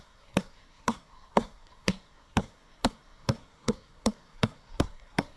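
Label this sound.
hammer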